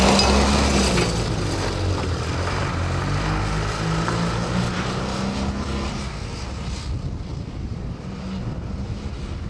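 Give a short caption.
Fiat 126p's small air-cooled two-cylinder engine revved hard through a slalom, rising in pitch as it accelerates and dropping back as it lifts off for the turns.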